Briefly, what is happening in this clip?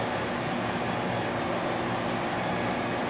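Industrial compressor running steadily, a constant mechanical hum with a low drone.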